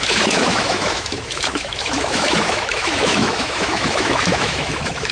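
Shallow seawater lapping and sloshing around a small boat's hull as it sits on its trailer at the water's edge, with scattered small knocks and splashes.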